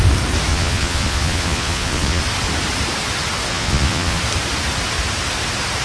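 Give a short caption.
Rolling thunder over steady rain.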